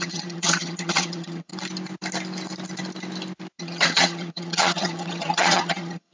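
Foil trading-card pack wrapper crinkling and tearing as it is opened by hand, in several short rustling bursts, the loudest in the second half, over a steady low hum.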